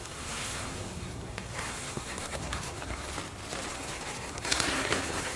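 Paper crinkling faintly as powdered dried cochineal is shaken out of it into a pot of hot water, with a few small ticks and a louder rustling hiss near the end.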